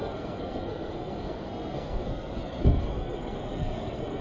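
Ocean surf washing and breaking against a rock ledge, with wind rumbling on the microphone. A short low thump about three seconds in.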